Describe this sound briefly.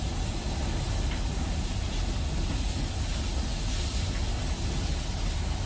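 Steady rumble and hiss of steam locomotive Southern 4501, a 2-8-2 Mikado, heard from inside its cab while it runs.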